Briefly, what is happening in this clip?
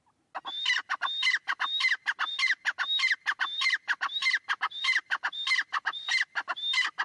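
Gray francolin calling.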